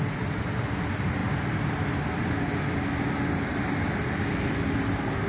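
Steady low rumble of outdoor background noise with a faint, even hum.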